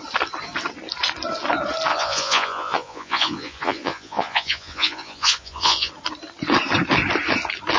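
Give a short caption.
Close-miked chewing of a person eating rice and curry by hand, a stream of small wet clicks and mouth noises picked up by a clip-on microphone.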